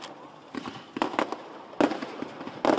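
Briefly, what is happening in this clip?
Fireworks display: a string of sharp bangs from shells launching and bursting, each trailing off in an echo.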